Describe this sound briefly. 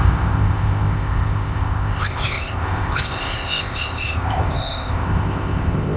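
City road traffic: a steady low rumble of passing cars and other vehicles.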